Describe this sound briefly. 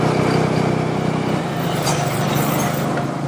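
A motor vehicle's engine running steadily, its note shifting a few times, with a thin high whine that comes and goes.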